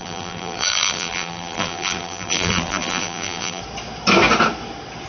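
A metal spoon clinks against an open tin can while crushed pineapple is spooned out, ringing briefly about half a second in. Two duller knocks follow on the counter, nearly two seconds apart.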